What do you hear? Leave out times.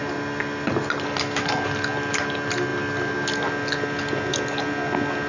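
Close-miked eating sounds: chewing, lip smacks and small clicks as grilled fish and rice are eaten by hand, over a steady electrical hum.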